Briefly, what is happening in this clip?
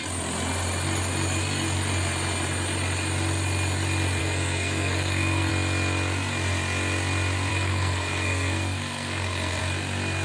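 Hilti TE 800-AVR electric demolition hammer running with its chisel in a concrete wall, a steady, loud, rapid hammering as it chips the concrete away.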